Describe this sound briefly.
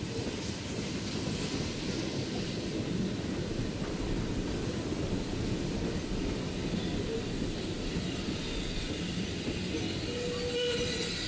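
Steam train of vintage coaches passing slowly on a curve: wheels clicking and thumping over the rail joints, with a brief wheel squeal.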